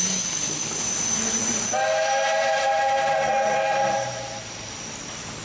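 Steam traction engine hissing steam, then its whistle blowing one steady multi-note chord for about two and a half seconds from a little before the middle, and cutting off.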